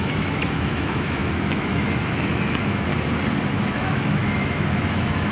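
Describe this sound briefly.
Steady outdoor city background noise, a constant rumble like distant traffic, with no single clear event.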